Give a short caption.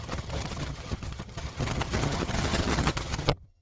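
Loud, harsh crackling noise covering every pitch and drowning out everything else.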